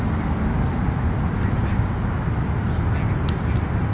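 Outdoor ambience: a steady low rumble with faint distant voices, and a couple of faint clicks near the end.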